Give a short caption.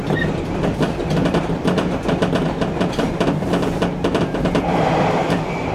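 Electric commuter train running, heard from inside the cab: wheels clicking over rail joints over a steady low hum.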